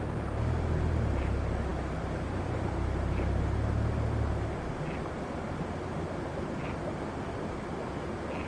Bolulla - Province d'Alicante - Espagne
Ambiance du soir sur le pont - quelques grenouilles....
ZOOM F3 + AKG 451B